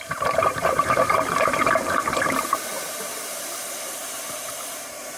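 A diver's exhaled breath bubbling and crackling underwater for about three seconds, then a steady underwater hiss.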